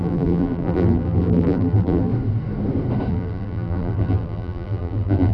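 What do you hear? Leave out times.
JR Shikoku 5000 series Marine Liner electric train running at speed, heard from on board. There is a steady low hum and irregular clicks of the wheels over rail joints.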